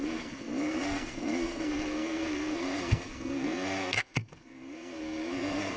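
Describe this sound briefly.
Off-road dirt bike engine running under load on a trail, its pitch rising and falling with the throttle.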